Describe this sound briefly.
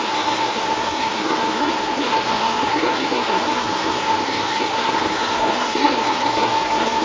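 Worn-out heat-pump fan motor with its fan blade running steadily, with a little high whine over the rush of the blade; its bearings are worn out, leaving side-to-side slack in the shaft.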